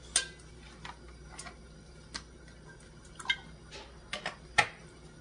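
Scattered light clicks and knocks from handling a large plastic jug of canola oil as it is poured and its cap twisted shut, the sharpest click near the end.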